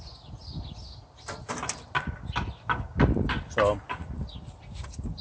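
A few sharp knocks and rattles from handling at the offset smoker, the loudest about two and a half seconds in, with faint bird chirps in the background.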